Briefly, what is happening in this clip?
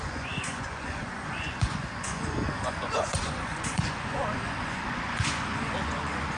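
Volleyball being struck in a rally: sharp slaps of hands and forearms on the ball, six in all, irregularly spaced.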